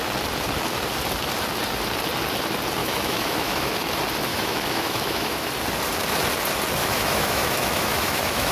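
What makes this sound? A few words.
rain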